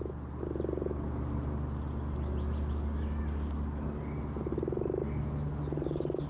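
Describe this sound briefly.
Common frogs (Rana temporaria) croaking in spring.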